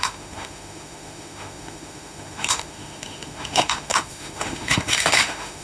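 Plastic side-feed correction tape roller handled and pressed across paper: faint plastic clicks and a few short scratchy strokes of the tape tip on the sheet, with one sharper click about two and a half seconds in.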